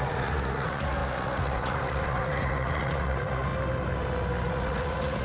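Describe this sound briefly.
Octocopter cinelifter in flight, its eight Axisflying AF310 motors spinning 7-inch tri-blade propellers in a steady hum whose pitch wavers slightly with throttle.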